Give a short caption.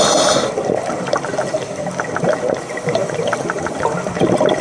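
Scuba diver breathing underwater through a regulator.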